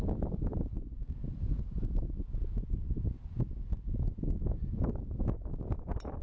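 Wind buffeting the microphone: a loud low rumble that rises and falls unevenly in gusts.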